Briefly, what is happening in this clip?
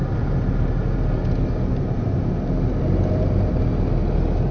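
Car driving, heard from inside the cabin: steady low engine and road noise.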